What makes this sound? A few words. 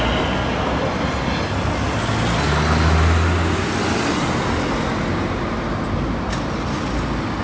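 level crossing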